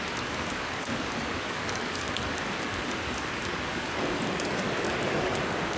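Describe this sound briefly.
Small open fire burning.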